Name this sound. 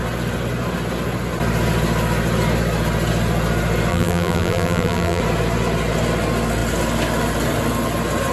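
tractor engine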